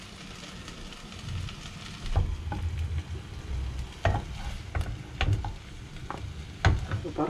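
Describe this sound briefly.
Lotus root slices sizzling as they fry in a pan.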